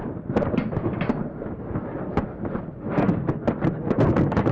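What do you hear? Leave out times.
Dense, continuous crackling with many sharp pops packed closely together, rising and falling in loudness without pause.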